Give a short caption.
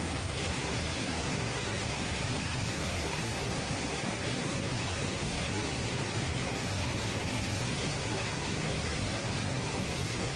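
Masala-coated whole fish frying in hot oil on an iron dosa griddle, a steady sizzle.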